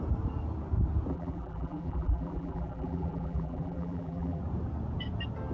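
Steady low rumble of background noise, like a running vehicle, with a few soft low thumps.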